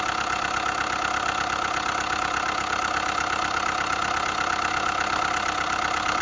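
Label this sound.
diesel engine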